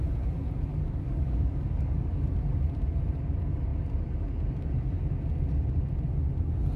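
A car's steady low rumble of engine and road noise, heard from inside the moving car.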